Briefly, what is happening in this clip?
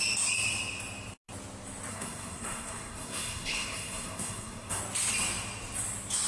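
Table tennis ball being hit back and forth in rallies: sharp pocks and pings of the ball off the rubber paddles and bouncing on the table, in quick irregular runs, over a steady low hum.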